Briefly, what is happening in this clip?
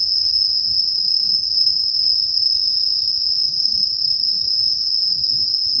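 Chorus of insects singing in one steady, high-pitched tone, with faint crackles from a wood fire burning in a fire stand.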